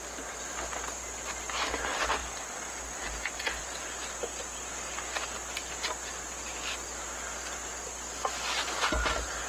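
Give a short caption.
Knife blade cutting and scraping into a green wooden stick while carving a notch: soft scrapes and a few sharp clicks scattered through. Underneath, a steady high insect drone.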